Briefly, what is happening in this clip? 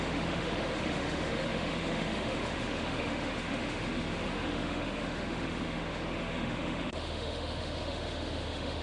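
Agco Challenger MT665B tractor's six-cylinder diesel engine running steadily as the tractor pulls out of the shop, back in running order after a transmission replacement.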